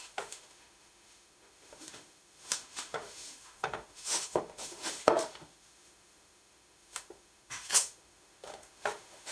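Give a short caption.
Blue painter's tape being pulled off the roll and pressed and rubbed down by hand along a shower surround seam. Scattered crackles and taps come first.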